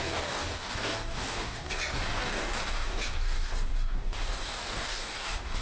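Nylon tent fabric rustling and swishing as it is lifted, shaken and bundled up, in an irregular rush of noise that swells and eases.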